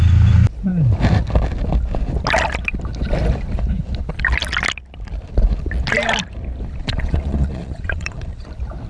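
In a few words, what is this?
boat and water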